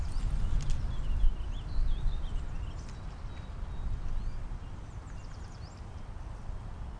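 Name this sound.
wind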